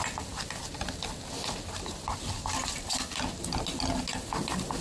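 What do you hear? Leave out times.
A wooden spoon stirring and scraping a thick tomato-ketchup vegetable and bacon filling in a small hammered metal saucepan, with irregular light taps of the spoon against the pan. The filling is being stir-fried down until it turns to a dry paste.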